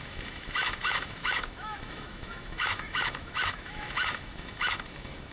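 Airsoft rifle firing single shots, each a sharp click: three in quick succession, then after a pause of about a second five more at a slightly slower pace.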